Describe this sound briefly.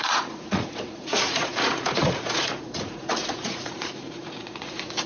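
Hard plastic clicks and knocks from an 18-inch ring light and its mounting bracket being handled and fitted.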